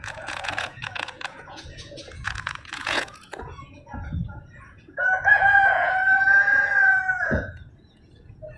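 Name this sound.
rooster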